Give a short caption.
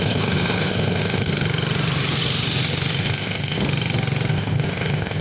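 Small motorcycle engine running steadily at cruising speed, heard from a motorcycle riding along an unpaved dirt road.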